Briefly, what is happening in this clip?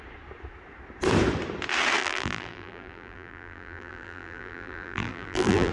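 Fireworks display.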